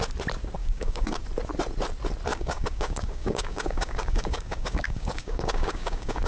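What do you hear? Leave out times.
Close-miked chewing of cherry tomatoes: many sharp, irregular wet clicks and smacks from the mouth.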